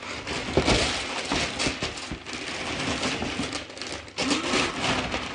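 Wrapping paper rustling and crinkling with quick crackles as a present is opened.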